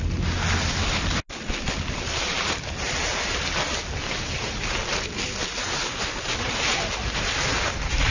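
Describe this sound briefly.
Footsteps crunching and rustling through a thick layer of dry fallen leaves.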